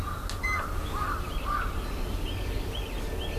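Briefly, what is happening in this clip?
Birds calling faintly over a steady low rumble.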